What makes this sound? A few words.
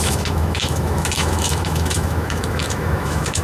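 deer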